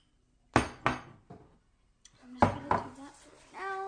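A spoon knocking sharply against an ice cream tub or bowl while ice cream is scooped and served: a light click, then two pairs of loud knocks.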